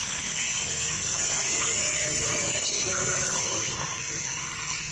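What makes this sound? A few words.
insects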